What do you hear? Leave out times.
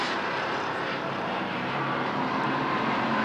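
Stock car engines racing around a short oval, the sound swelling as cars pass close and fading as they move away, with the pitch rising and falling as they accelerate and lift for the turns.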